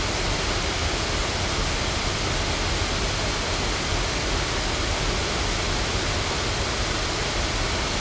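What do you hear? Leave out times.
Stroudwater Falls: river water spilling over a low dam and rushing over the rocks below, a steady, unbroken rush.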